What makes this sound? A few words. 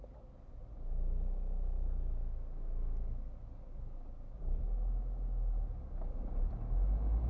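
car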